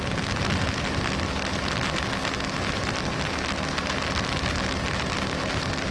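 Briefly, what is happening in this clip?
Steady drone and hiss of machinery aboard the car ferry MF Manger, engine and ventilation noise as heard in the passenger saloon.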